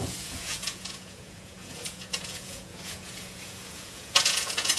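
Pet-cage bedding being scooped out by hand: scattered light clicks and rustles, then a louder rustling scrape from a little over four seconds in.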